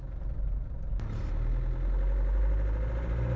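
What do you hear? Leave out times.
Truck engine running as it pulls away and gathers speed on a wet road.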